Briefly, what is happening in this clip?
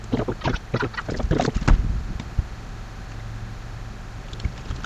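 A quick run of clicks and light knocks from hands at a laptop, touchpad clicks and handling on the table.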